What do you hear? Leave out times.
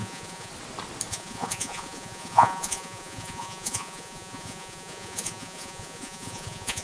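A person chewing food, faint, with scattered light clicks.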